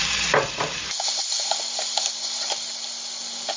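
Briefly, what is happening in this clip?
Onion, minced garlic and shrimp sizzling in olive oil in a frying pan, a steady hiss over several edited shots.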